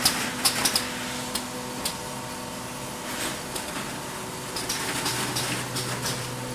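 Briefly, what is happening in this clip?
Heavy-duty spring hopper, detangler and feed machine running: a steady motor hum under a rapid, irregular clatter of sharp metallic clicks as coil springs are handled and fed.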